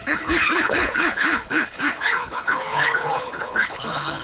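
A flock of ducks quacking, with a quick run of short, evenly spaced quacks in the first couple of seconds and other waterfowl calls overlapping throughout.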